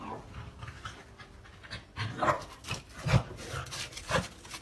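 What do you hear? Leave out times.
A small spaniel panting and snuffling, with scattered clicks and a few short, sharper sounds.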